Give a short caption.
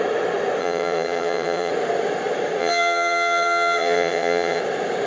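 CFR class 477 electric locomotive standing with its cooling blowers running, a loud, steady whine.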